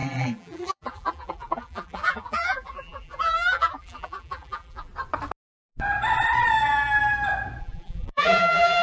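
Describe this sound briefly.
A string of separate animal calls.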